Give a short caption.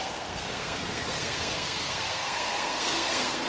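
Steady rushing of a fire hose stream spraying water onto a burning truck, mixed with the fire itself.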